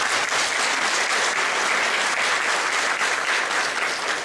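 A church congregation applauding, a dense, steady clapping with no single claps standing out.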